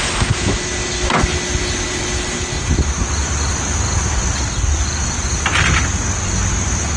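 Outdoor ambience: a steady low rumble with insects chirping, joined by a steady high-pitched insect tone in the second half. Two brief sharp sounds break through, one about a second in and one near the end.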